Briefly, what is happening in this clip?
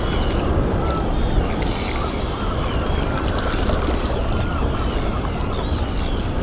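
Steady wind rumble on the microphone over open sea water.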